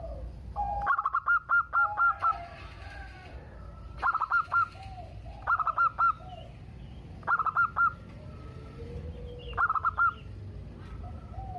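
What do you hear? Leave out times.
Zebra dove (perkutut) singing.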